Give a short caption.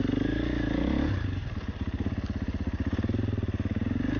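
KTM 450 EXC single-cylinder four-stroke enduro engine running.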